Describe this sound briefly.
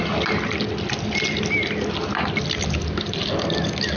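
Hands squeezing and mashing crushed jamun (Java plum) pulp in a metal basin: wet squelching and dripping juice, with scattered sharp clicks.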